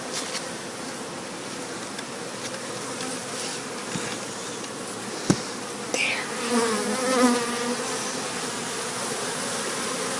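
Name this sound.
honey bees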